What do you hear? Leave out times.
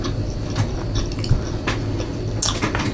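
Close, quiet chewing and eating sounds, with scattered light clicks of chopsticks and a fork picking at food in plastic bento trays.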